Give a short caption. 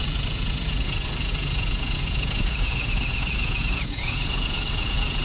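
Axial SCX10 Honcho RC crawler's electric motor and gear drivetrain whining steadily as the truck drives.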